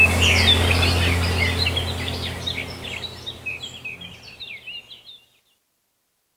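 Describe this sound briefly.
Many small birds chirping in the evening over a steady low hum.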